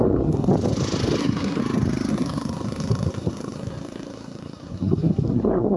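A motor vehicle's engine running close by as it passes, a steady hum that fades away over the next few seconds. Wind buffets the microphone at the start and again near the end.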